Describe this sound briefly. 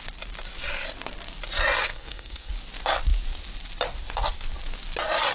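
Day-old rice frying in rendered pork belly fat on a flat-top griddle, a steady sizzle under the repeated scraping and tapping of a metal spatula on the steel as the rice is spread and broken up.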